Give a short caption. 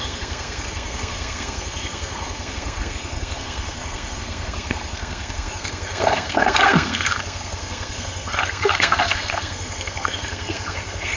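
Hands splashing and sloshing in a shallow rocky stream while feeling among the stones for crabs, in a few short bursts.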